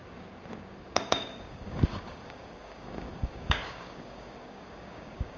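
A handful of light, scattered taps and clicks from a kitchen knife against a wooden cutting board and a stone mortar, as sliced tomato is scooped up and dropped into the mortar, a couple of them with a brief metallic ring.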